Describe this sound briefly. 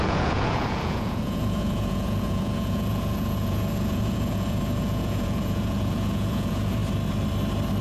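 Bell 429 twin-engine helicopter in flight: a steady rotor and engine drone with a faint high whine.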